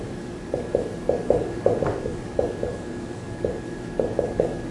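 Dry-erase marker writing on a whiteboard: a string of short, irregular strokes and taps, about a dozen, with one higher squeak about two seconds in.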